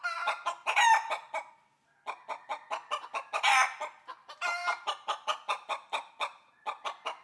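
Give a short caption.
Chicken clucking: about eight phrases of quick clucks, each building to a louder squawk.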